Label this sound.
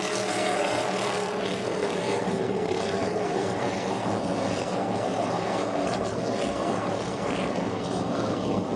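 powerboat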